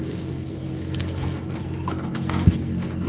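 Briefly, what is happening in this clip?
Light scratching and clicking as lovebirds shuffle on the wire floor and sides of a small cage.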